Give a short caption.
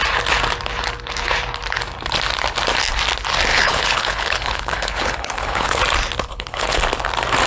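Clear plastic packets of diamond-painting drills crinkling and rustling as hands sort through them, in uneven handfuls with short pauses.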